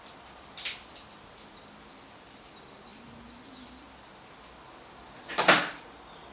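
Small birds chirping quickly and continuously outside an open window, with two brief knocks on the windowsill, one about a second in and a louder one near the end, as a squirrel moves about and leaves the sill.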